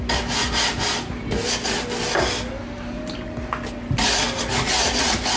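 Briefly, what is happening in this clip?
Scrub brush scrubbing back and forth across the painted wooden slats of a slatted table in rapid strokes, with a few short pauses, cleaning the dirt from between the slats.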